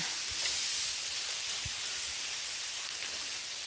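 Steady faint hiss of outdoor background noise with no distinct event, and one faint knock about two seconds in.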